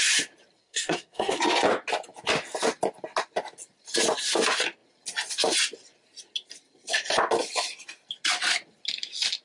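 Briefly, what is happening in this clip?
Kraft cardstock and a plastic paper trimmer being handled on a cutting mat: irregular rustles, scrapes and light clatters.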